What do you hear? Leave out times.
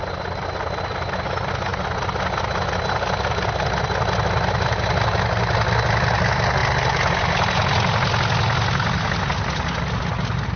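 Convoy of diesel locomotives led by Class 40 D345, engines running under load as the train approaches.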